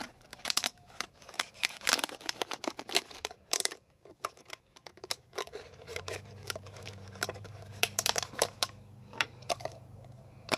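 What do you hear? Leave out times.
Knife blade sawing through a thin plastic water bottle.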